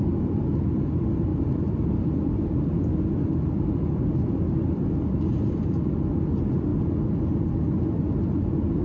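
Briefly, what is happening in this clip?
Steady low rumble of jet engine and airflow noise heard inside the cabin of a Boeing 737-800, its CFM56-7B engines running in flight.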